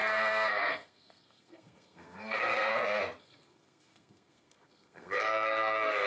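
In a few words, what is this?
sheep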